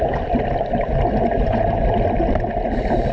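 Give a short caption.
Muffled underwater sound through a camera's waterproof housing: a steady gurgling rumble of air bubbles streaming up from helmet divers' air supply and water moving past the housing.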